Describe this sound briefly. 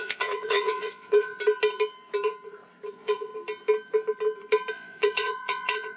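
Sheep bell (sonnaille) clanking rapidly and irregularly as it swings on a sheep's neck, each clapper strike leaving a ringing metallic tone.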